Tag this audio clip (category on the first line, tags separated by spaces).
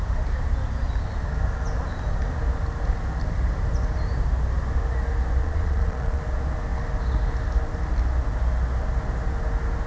Soundscapes > Nature
natural-soundscape raspberry-pi nature phenological-recording soundscape meadow alice-holt-forest field-recording